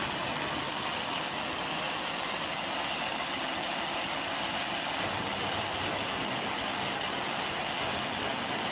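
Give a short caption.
Combined silage round baler and bale wrapper running with a steady mechanical noise.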